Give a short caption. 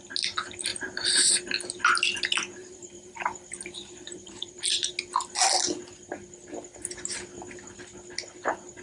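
Close-miked eating of pani puri: crisp hollow puri shells crunching and being chewed wetly, with water dripping and splashing as puris are dipped into the spiced pani. The crunches come irregularly.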